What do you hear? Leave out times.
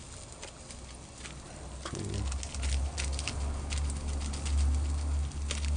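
Curry powder crackling and sizzling in a hot pot, with many sharp irregular ticks, as the curry is burned in the pot.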